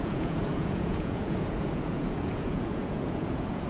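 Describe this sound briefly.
Wind and rain: a steady low rush of wind with rain hiss, even in level throughout, with a few faint sharp ticks.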